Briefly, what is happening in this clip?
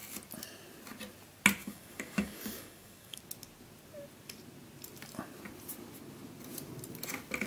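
Utility knife blade scraping and slicing through the tape seal on a stiff clear plastic box, in several long scratchy strokes.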